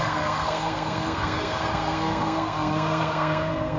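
BMW car drifting in circles: its engine is held on the throttle with a slightly wavering pitch, over the steady hiss and squeal of rear tyres spinning and sliding on asphalt.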